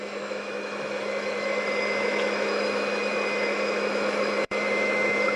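Electric hand whisk beating eggs and milk in a glass bowl. Its motor whine falls in pitch at the start, then it runs with a steady whirring, cutting out for an instant about four seconds in.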